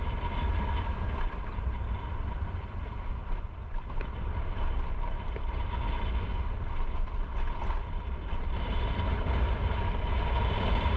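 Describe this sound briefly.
Motorcycle on the move: steady engine and road noise with a deep low rumble and a constant high whine.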